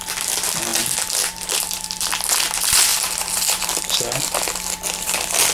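Plastic packaging of a small blind-box collectible figure being crinkled and handled as it is opened, in irregular crackly bursts that are busiest about halfway through, with one sharp click.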